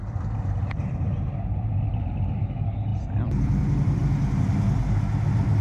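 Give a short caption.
The LSX 454 V8 of a 1972 Oldsmobile 442 Cutlass running.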